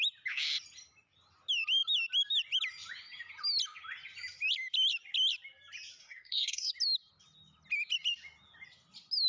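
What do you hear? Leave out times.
Oriental magpie-robin (kacer) singing: loud bursts of quick, varied whistled notes and chirps sweeping up and down, broken by short pauses.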